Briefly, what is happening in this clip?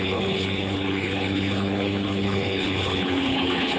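Electric motor and propeller of a HobbyZone Super Cub model airplane running steadily in flight, heard close up from a camera mounted on the airframe; its pitch slowly wavers up and down.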